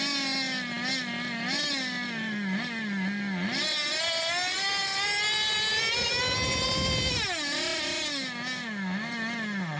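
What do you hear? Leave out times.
FTX Zorro RC car's two-stroke nitro glow engine running on the bench and revved by hand at the throttle.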